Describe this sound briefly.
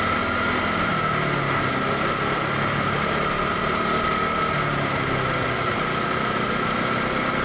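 Motorcycle engine and road noise picked up by a helmet-mounted action camera's microphone, the engine pitch rising and falling as the bike speeds up and slows in traffic. A steady high whine runs underneath.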